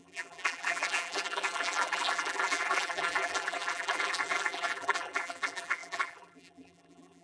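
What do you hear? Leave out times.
Congregation applauding.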